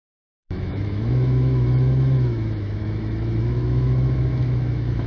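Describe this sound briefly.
A vehicle engine heard from inside the cab, driving on a rough forest dirt track.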